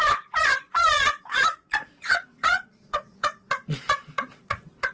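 A boy laughing hard in a rapid, high-pitched cackle of about three hoots a second, which grows quieter and more clipped in the second half.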